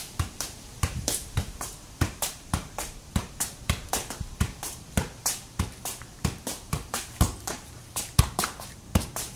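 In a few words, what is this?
football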